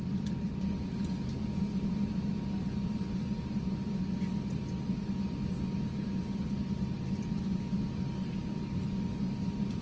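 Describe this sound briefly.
Steady low rumble of an Airbus A350's cabin with the aircraft on the runway and its engines and air systems running, with a faint constant higher hum over it.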